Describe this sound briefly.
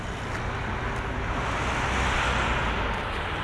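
The Rolls-Royce Trent 700 turbofans of an Airbus A330-300 running at low taxi thrust as the airliner lines up on the runway.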